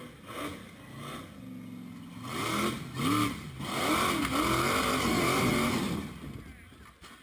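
Rock bouncer buggy's engine revving hard as it climbs a steep dirt hill, its pitch rising and falling in waves as the throttle is worked. It grows louder, is loudest from about two and a half to six seconds in, then fades away.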